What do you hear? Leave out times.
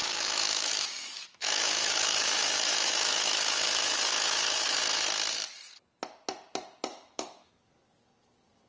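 Cordless impact wrench hammering on the connecting-rod cap nuts of a Willys F-head 134 engine to loosen them for removal.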